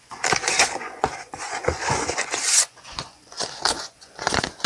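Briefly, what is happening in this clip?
Plastic wrapping and a folded paper instruction leaflet crinkling and rustling as they are handled and unfolded: irregular crackles with short pauses.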